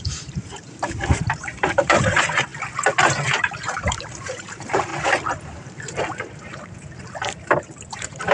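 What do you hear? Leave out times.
Water splashing and streaming off net traps as they are hauled one after another out of the sea into a small wooden boat, coming in irregular bursts.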